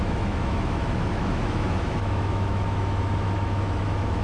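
Steady drone of a Breezer B600 light aircraft's engine and propeller, heard inside the cockpit, with a thin steady tone above it. The low hum grows stronger about halfway through.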